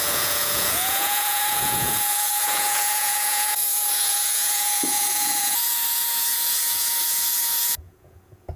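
Audwierr battery-powered handheld electric air duster (jet blower) running: a rushing blast of air with a high fan whine that steps up in pitch twice as the fan speed setting is raised, then cuts off suddenly about seven and a half seconds in.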